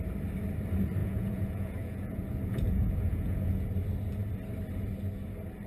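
Underwater sound: a steady low mechanical hum, with air bubbling from the divers and a louder rush of air about two and a half seconds in.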